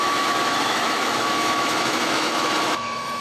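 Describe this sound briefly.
A cotton picker running in the field: a steady, loud mechanical drone with a high whine.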